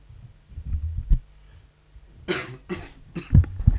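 A person coughs once, about two and a half seconds in, with faint low rumbles earlier. A sharp single knock follows about a second later.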